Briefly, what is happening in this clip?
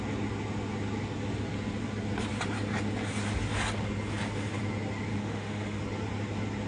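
A steady low hum runs throughout.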